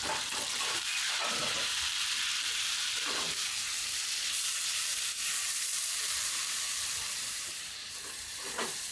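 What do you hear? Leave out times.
Shrimp and garlic frying in hot oil in a steel skillet over a gas burner.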